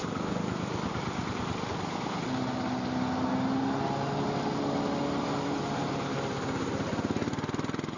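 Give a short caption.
Small engines of three-wheeled auto-rickshaws running as they drive through flood water, with the wheels splashing and churning the water.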